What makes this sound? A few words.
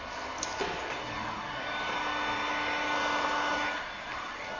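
heat gun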